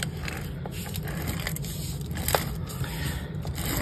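Cardstock being handled and slid across a paper-crafting grid mat as a card layer is placed and pressed down, with soft scraping and a light tap about two and a half seconds in, over a low steady hum.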